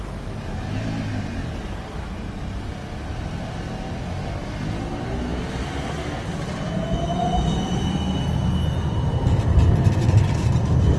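Siemens Combino city tram approaching through a curve and passing close, its rising motor whine giving way to high, steady wheel squeal on the curved rails from about halfway in. It gets louder toward the end, with a run of sharp clicks as it goes by, over steady traffic rumble.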